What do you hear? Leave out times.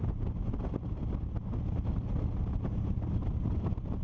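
2007 Harley-Davidson Street Bob's V-twin engine running at a steady cruise, mixed with wind rushing over a helmet-mounted microphone.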